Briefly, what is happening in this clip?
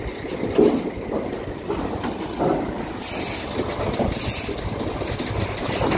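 Cattle truck with a triple-axle livestock trailer running slowly past close by, engine running with knocks and rattles from the trailer and a few short air-brake hisses.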